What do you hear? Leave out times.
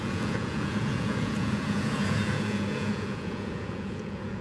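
Freight train of trailer-carrying flatcars rolling past close by: steady rumble of wheels on rail.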